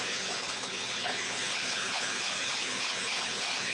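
Remington electric beard trimmer buzzing steadily as it cuts through beard hair, with short louder rasps several times as it is drawn through the beard.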